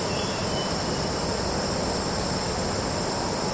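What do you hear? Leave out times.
Steady high-pitched insect chorus.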